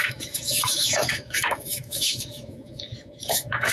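Paper and plastic planner dashboards being handled and laid down on a desk: light, irregular rustling with a few soft taps.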